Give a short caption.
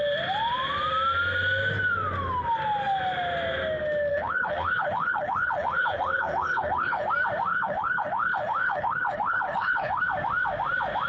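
Ambulance siren heard from inside the cab: a slow wail falling, rising and falling again.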